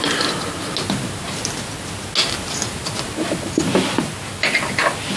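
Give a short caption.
Small hard-plastic Playmobil dollhouse chair parts clicking as they are fitted and snapped together by hand: a handful of sharp, separate clicks.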